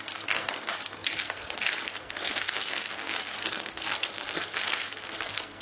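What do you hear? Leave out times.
Plastic pasta bag crinkling and rustling while dry fusilli are fished out of it by hand.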